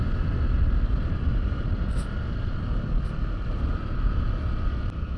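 Motor scooter riding along a road: heavy wind rumble on the microphone over the steady hum of the scooter's engine.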